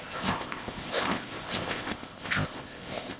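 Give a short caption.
A cardboard box and its paper lining rustling and knocking as a pug roots around inside it, with irregular sharp clicks and crinkles.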